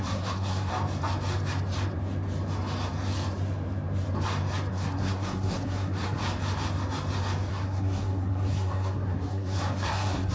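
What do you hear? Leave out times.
Microfiber cloth rubbing back and forth over a carbon bicycle rim, wiping off leftover tubular-tape residue, over a steady low hum.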